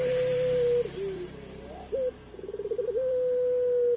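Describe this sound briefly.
Puter pelung (domestic ringneck dove) cooing, with about four full phrases. Each phrase is a short rising note, a fast stuttering build that swells louder.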